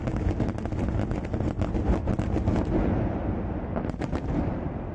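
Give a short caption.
Daytime fireworks display: a dense, continuous barrage of rapid bangs and cracks from shells and firecracker salvos.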